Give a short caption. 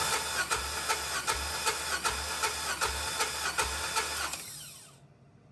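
Starter cranking a 4.8L LS V8 over on a compression test of its final cylinder, with an even, rhythmic chug of compression strokes.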